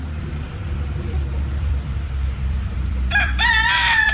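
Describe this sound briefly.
Backyard chickens.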